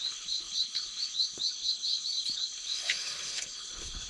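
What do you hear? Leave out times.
Night-time forest insects.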